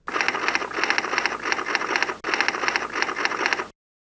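Rapid mechanical clattering in two runs, the second starting after a brief break about two and a half seconds in. It cuts off suddenly near the end.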